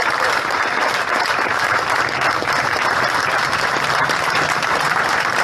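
Crowd applauding, many hands clapping densely and without a break.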